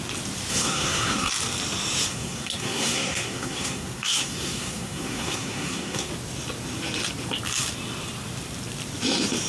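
Toast being bitten and chewed close up: short crisp crunches at irregular intervals, a few seconds apart, with the loudest crunch about nine seconds in.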